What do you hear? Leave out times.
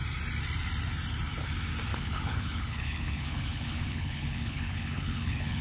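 Diesel engine of a Tata tipper truck running as it approaches on soft earth, labouring.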